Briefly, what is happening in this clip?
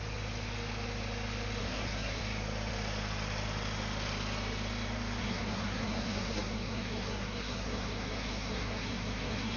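John Deere 310 loader backhoe's engine running steadily at an even pitch.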